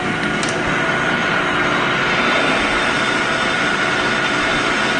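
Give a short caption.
Metal lathe taking a turning pass on an O1 tool-steel bar: a steady motor and gear whine mixed with cutting noise.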